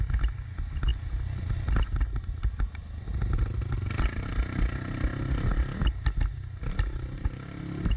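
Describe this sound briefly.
A motorcycle engine running hard, its revs rising and falling again and again, with rattling and clattering throughout.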